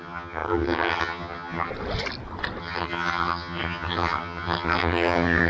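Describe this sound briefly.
Kayak paddle strokes at a fast pace.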